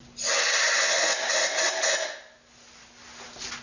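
A hollowing tool's cutter cutting inside a small wooden vessel spinning on a lathe: a loud, rough hiss for about two seconds, then it fades, leaving a faint steady hum of the running lathe.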